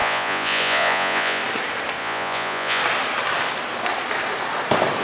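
Ice hockey play in an indoor rink: skate blades scraping the ice in swelling hisses, a few sharp clacks of sticks on the puck, and indistinct voices of players and spectators.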